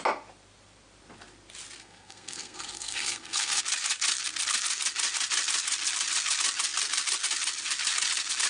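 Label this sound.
sprinkles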